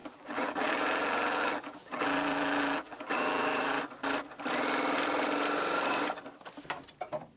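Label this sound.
sewing machine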